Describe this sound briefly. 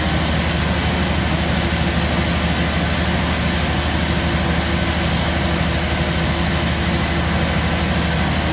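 Sawmill log band saw running steadily, with a constant machine hum and hiss.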